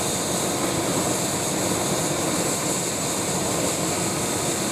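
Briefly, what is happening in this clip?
Eurocopter EC145 (MBB BK117C-2) helicopter running on the ground: its twin turboshaft engines give a steady high whine over a constant rush of engine and rotor noise.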